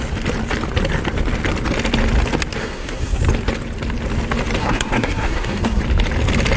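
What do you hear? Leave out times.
Canyon Spectral:ON electric mountain bike riding fast down a damp, gravelly trail: continuous tyre rumble on loose ground with frequent clicks and rattles from the bike over bumps.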